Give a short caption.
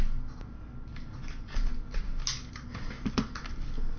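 Plastic shrink wrap on a sealed trading-card box being slit with a small handheld cutter and peeled off, crinkling and tearing in several stretches, with light clicks and knocks as the box is handled and turned.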